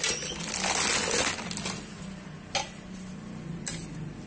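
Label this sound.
packaging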